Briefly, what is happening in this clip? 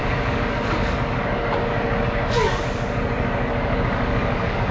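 Volvo VNL semi-truck's diesel engine running steadily while the truck is manoeuvred into position at a loading dock.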